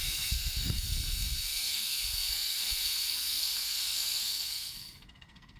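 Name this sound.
steam locomotive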